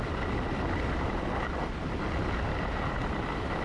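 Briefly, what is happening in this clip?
Wind buffeting the microphone during a fast downhill ski run, mixed with the hiss and scrape of skis over groomed snow.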